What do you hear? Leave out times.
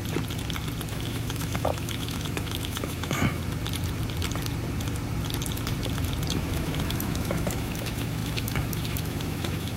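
Flemish Giant rabbit chewing banana from a hand.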